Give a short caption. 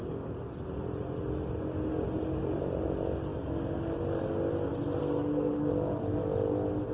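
A motor engine draws closer.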